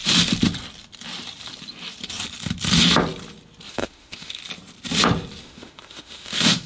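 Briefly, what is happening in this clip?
Fresh cabbage being roughly cut and handled: crisp crunching and tearing of the leaves in several bursts, with a few sharp knocks in between.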